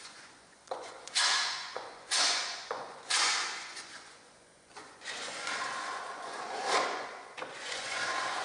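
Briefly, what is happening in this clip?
Filler knife spreading and scraping polyfiller along the plaster reveal beside a uPVC window frame: a series of uneven scraping strokes, some starting with a sharp tap.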